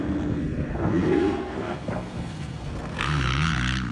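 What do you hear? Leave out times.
Motocross bike engines revving, their pitch climbing and falling again and again as the bikes accelerate and back off.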